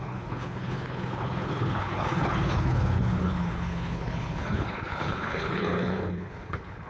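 A sports car's engine and exhaust as it drives past and pulls away. It is loudest about two and a half seconds in, then the revs rise around four and a half seconds in before the sound fades away.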